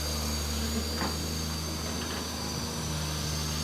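Heavy diesel engine idling with a steady low drone.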